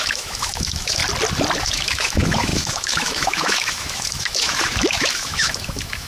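Sea kayak being paddled on calm water: the paddle blades dipping on alternate sides, with many small splashes and water dripping and trickling off the blades.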